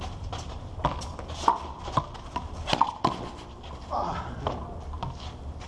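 Sharp smacks of a small rubber handball struck by hand and rebounding off the concrete wall and pavement in a rally, about one every half second. A short shout from a player comes just before the middle, over a steady low rumble.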